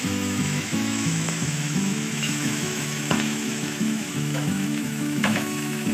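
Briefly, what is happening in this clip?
Spiced chicken pieces sizzling steadily on a hot round stovetop grill pan.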